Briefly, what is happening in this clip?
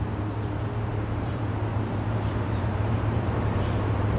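A steady low rumble of background noise that slowly swells louder.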